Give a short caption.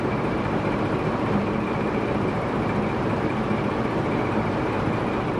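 Heritage diesel locomotive engine running steadily.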